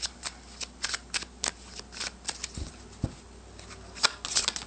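Oracle cards being shuffled by hand: a run of quick, irregular card clicks and snaps, with two soft low knocks about two and a half seconds in.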